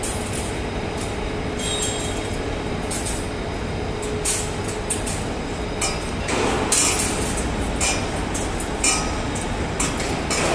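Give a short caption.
Mechanical wire-mesh fence welding machine running, with repeated metallic clanking and clinking from its welding head and wire feed.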